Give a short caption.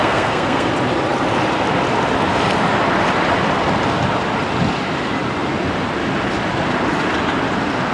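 Steady wind noise on the microphone over the low, even running of a diesel engine, with a few faint clicks.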